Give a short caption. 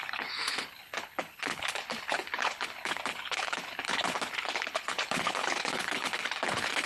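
Dry crackling and rustling.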